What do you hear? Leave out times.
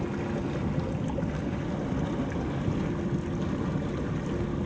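River rapids rushing over rocks: a steady rush of white water with a low rumble.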